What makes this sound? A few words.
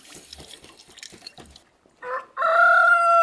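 rooster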